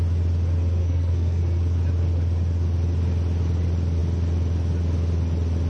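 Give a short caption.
Mooney single-engine piston aircraft in cruise, its engine and propeller making a loud, low, steady drone heard inside the cockpit.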